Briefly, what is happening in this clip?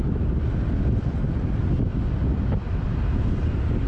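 Steady wind rushing over the microphone on top of the low, even rumble of a vehicle on the move.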